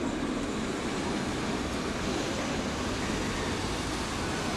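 Steady street traffic noise, with cars driving past close by.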